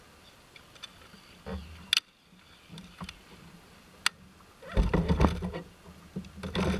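Clear plastic tackle box of soft-plastic lures being handled: two sharp clicks a couple of seconds apart, then louder rattling and rubbing in two bursts near the end.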